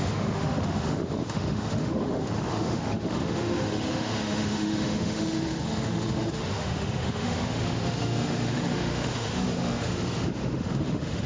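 Road traffic noise with heavy wind rumbling on the microphone; an engine hum from a passing vehicle stands out through the middle.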